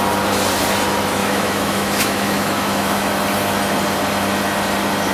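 Steady machine hum: a constant low drone under an even hiss, with one faint click about one and a half seconds in.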